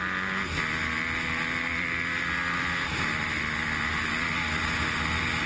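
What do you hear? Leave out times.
Dirt bike engine running hard at high revs.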